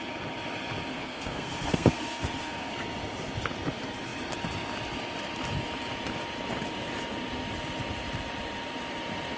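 Steady drone of an inflatable bounce house's electric air blower, with a thin steady tone, and a few soft thumps of a toddler stepping and bouncing on the inflated floor, the loudest about two seconds in.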